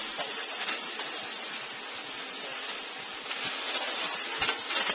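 Steady sizzling hiss from a hot griddle cooking Ramly burgers, with a few sharper crackles near the end.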